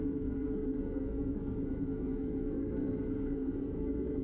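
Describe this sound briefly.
New Holland TX66 combine harvester running steadily while cutting wheat, heard from inside the cab: a constant low drone of engine and threshing machinery with a steady whine on top.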